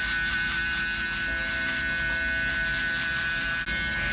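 Electric foil shaver running steadily as it is moved over a man's beard stubble, a constant high-pitched hum with a brief dip about three and a half seconds in.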